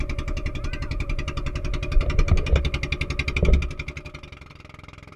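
Outrigger boat (bangka) engine running steadily with a rapid, even putter, with a couple of low thumps, fading out about four seconds in.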